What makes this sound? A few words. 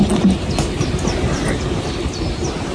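crackling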